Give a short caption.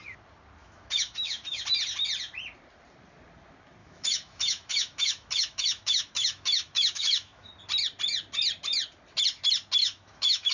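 Small caged parrots squawking.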